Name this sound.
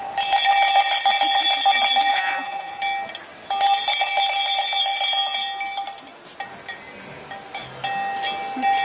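bell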